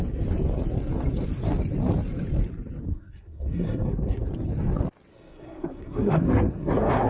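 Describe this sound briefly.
Wind buffeting the microphone in gusts.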